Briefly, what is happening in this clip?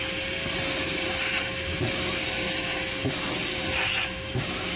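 A motor-driven tool running with a steady, unchanging whine over a hiss, with scraping and rubbing noises on and off.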